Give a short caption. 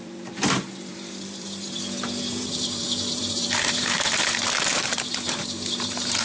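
Handling noises as food is prepared: long rustling, like a plastic bag being handled, and scattered clicks and clinks of a plate and cutlery, over a steady low electrical hum.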